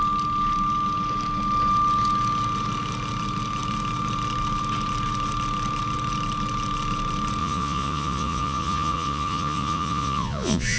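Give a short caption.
Small electric pump motor of a homemade colour-mixing dispenser running with a steady high whine, pumping liquid.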